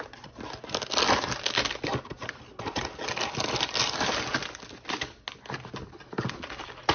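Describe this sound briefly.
Cardboard LEGO set boxes being torn open and the plastic bags of bricks inside crinkling, in two bouts with a short quiet gap between.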